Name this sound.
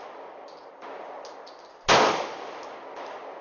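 pistol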